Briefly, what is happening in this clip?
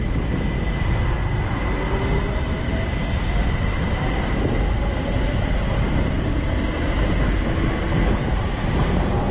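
ÖBB class 4024 Talent electric multiple unit accelerating away from a station stop.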